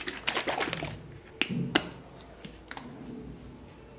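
Blue plastic coconut-oil bottle being handled, with a flurry of small plastic clicks and then two sharp clicks about half a second apart as its flip-top cap is worked open.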